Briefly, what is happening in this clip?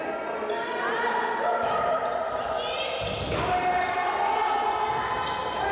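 Handball bouncing on a wooden sports-hall floor as it is dribbled, mixed with players' and spectators' calls and shouts, all echoing in a large hall.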